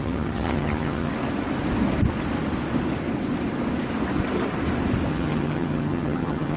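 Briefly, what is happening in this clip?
Ocean surf washing in and breaking on rocks, a steady wash of waves.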